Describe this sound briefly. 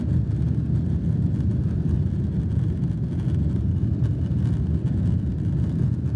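Airliner cabin noise during the takeoff roll and liftoff: the jet engines at takeoff thrust heard from inside the cabin as a loud, steady low rumble.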